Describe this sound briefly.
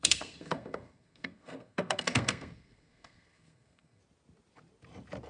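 Hand tools clinking and knocking against the metal timing-belt tensioner and engine parts.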